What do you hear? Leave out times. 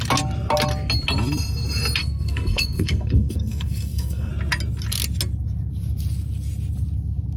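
Metal hand tools clinking and clicking sharply now and then under the car over a low steady hum.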